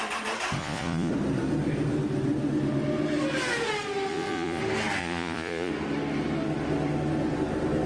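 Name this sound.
motorcycle engine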